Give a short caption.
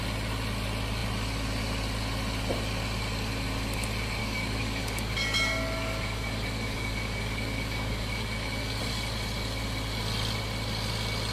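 Eicher tractor's diesel engine running steadily as it hauls a trailer loaded with wood.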